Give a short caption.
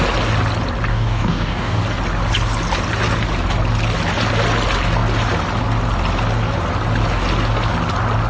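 Steady wash of sea water along a rocky shore under a constant low hum.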